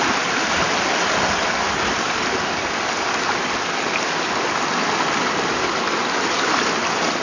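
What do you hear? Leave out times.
Ocean water washing and swirling over shoreline rocks, a steady rushing sound.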